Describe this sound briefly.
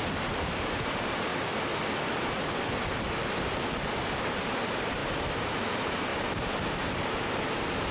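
Rain-swollen creek rushing fast and turbulent below a dam: a loud, steady, even rush of whitewater.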